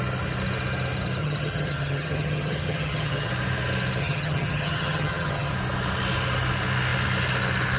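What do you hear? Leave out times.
Steady low hum of an idling engine.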